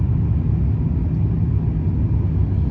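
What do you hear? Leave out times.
Cabin noise of an Airbus A350-1000 in flight: a steady, loud low rumble of airflow and its Rolls-Royce Trent XWB engines, with a faint, even whine on top.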